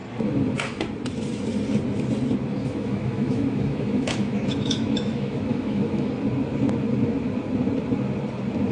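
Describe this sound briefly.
A steady low hum.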